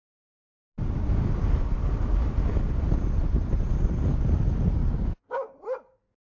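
Motorcycle riding on a road, heard through a helmet-mounted camera microphone: loud wind rush with engine and road noise, starting about a second in and cutting off abruptly. Near the end come two short bark-like yelps about a third of a second apart.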